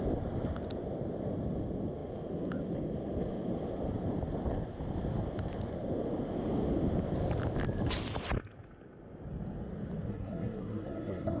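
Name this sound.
river rapids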